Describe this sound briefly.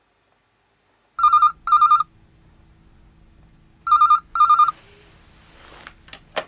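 Telephone ringing in a double-ring cadence.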